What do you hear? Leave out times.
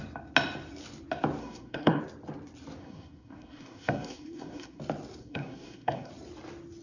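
A spoon knocking and scraping irregularly against a pot as gari and hot water are stirred and mashed into thick eba dough.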